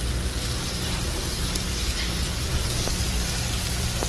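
Vegetables sizzling and simmering in a black iron wok: a soft, steady hiss, with one faint click about three seconds in.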